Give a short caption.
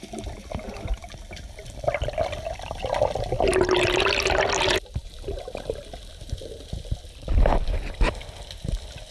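Muffled underwater water noise on an action camera in its housing.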